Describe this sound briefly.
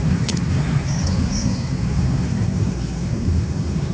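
Outdoor garden ambience.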